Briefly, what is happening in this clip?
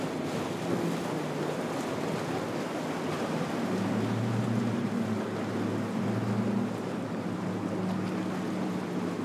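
Steady rush of surf and wind at an ocean inlet.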